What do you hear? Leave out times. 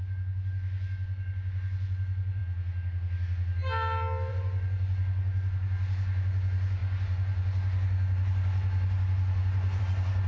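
Diesel-electric freight locomotives (81, XR and G class, EMD two-stroke engines) working under power as the train departs, a deep steady engine drone growing louder.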